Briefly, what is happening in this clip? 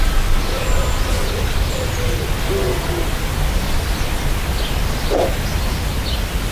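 Outdoor ambience of faint, scattered bird chirps over a steady low rumble.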